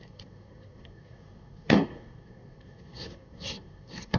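A few light knocks and clicks from the assembled wooden Ugears Dice Keeper model being handled and set down on a cutting mat, the sharpest about two seconds in, then several softer ones near the end.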